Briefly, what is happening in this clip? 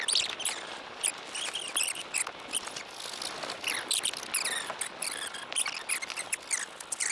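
Outdoor animal calls: many short, high chirps and whistles, rising and falling in pitch and overlapping one another.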